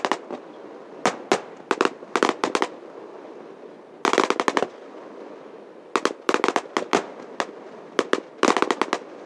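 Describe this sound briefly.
Fireworks display: aerial shells bursting with sharp bangs, often in rapid clusters of crackling reports.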